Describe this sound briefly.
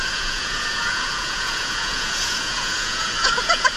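Indoor water park din: a steady rush of splashing water.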